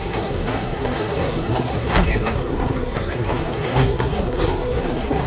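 Continuous rumbling noise with many irregular clicks and knocks over it and a faint steady hum.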